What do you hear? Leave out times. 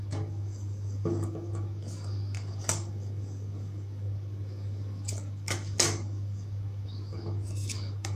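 Tarot cards drawn from the deck and set down on a glass tabletop: a string of about ten sharp taps and slaps at uneven intervals.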